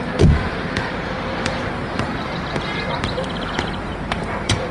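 A Honda Civic car door slams shut about half a second in, with a heavy low thud. A few light steps and clicks follow, and two sharp clicks near the end as another car door is opened.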